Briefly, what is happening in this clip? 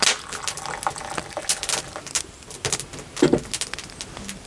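Wood fire crackling in a small fireplace, with irregular sharp pops and snaps throughout.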